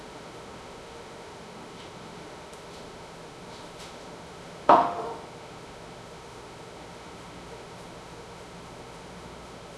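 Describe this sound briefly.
Handling noise from a small battery-powered bait aerator pump's plastic case.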